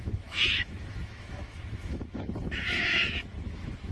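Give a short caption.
A cornered mongoose giving repeated high-pitched defensive calls at a lioness.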